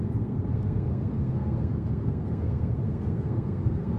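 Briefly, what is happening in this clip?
Boeing 787-8 cabin noise on final approach: a steady low rumble of airflow and engines heard from inside the cabin.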